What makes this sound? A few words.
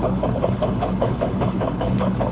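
surgical equipment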